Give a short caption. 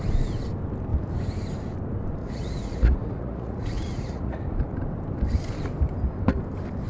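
Fly reel ratcheting in a series of short, high-pitched bursts as a hooked bonefish is played on the line.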